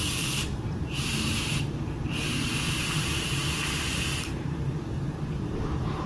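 Hiss of a long drag on a Smok Skyhook vape set to 60 watts, air drawn through the airflow past the firing coil, in three pulls with short breaks between them. After that comes a quieter exhale.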